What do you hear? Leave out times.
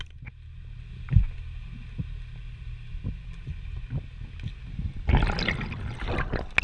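Underwater sound picked up through a camera housing during a freedive.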